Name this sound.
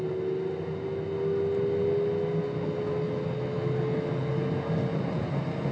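electric train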